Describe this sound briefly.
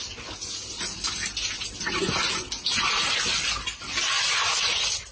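Water from a garden hose splashing through a foam fish-pump filter sponge as it is rinsed and squeezed out.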